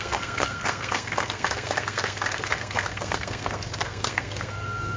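Crowd applauding, the clapping thickest in the middle and thinning out near the end, over a steady low hum.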